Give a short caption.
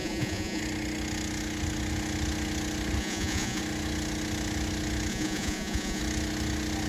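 A steady machine hum holding two unchanging pitches, with an uneven low rumble of wind buffeting the microphone.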